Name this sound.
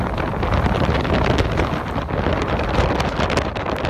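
wind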